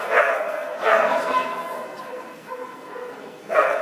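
A dog barking repeatedly while running, with three loud barks about a third of a second in, about a second in and near the end, and drawn-out pitched sounds between them.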